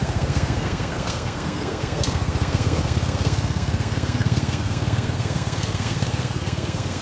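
An engine idling, a steady low rumble with a fast even pulse that swells a little in the middle, with faint scattered ticks above it.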